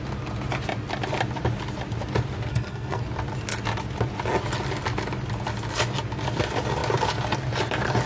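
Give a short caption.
Irregular clicks, taps and scrapes of fingers handling a small plastic Bluetooth headset, over a steady low hum.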